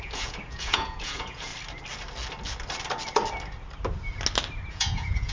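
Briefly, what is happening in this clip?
Ratchet wrench clicking in quick, uneven runs of strokes while it turns a lower shock-absorber bolt (17/19 mm), over a low rumble.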